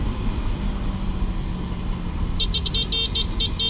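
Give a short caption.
Motor scooter engine running steadily at cruising speed, with heavy wind rumble on the microphone. Short runs of rapid, even ticking come and go several times.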